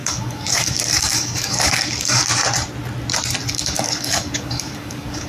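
Thin black plastic bag crinkling in the fingers as it is twisted and tied off with a thread, in close crackly bursts that thin out after about four and a half seconds.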